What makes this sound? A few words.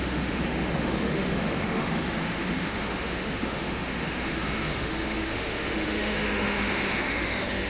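vehicle engine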